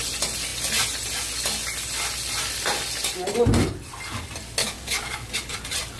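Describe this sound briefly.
Ground meat sizzling as it fries in a wok, with a metal ladle scraping and clanking against the pan in quick runs of strokes as it is stirred.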